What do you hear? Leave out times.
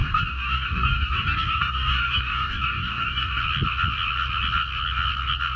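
Many frogs calling together in a dense, unbroken breeding chorus in a newly flooded rice paddy, the calls blending into a steady wall of sound at two pitches.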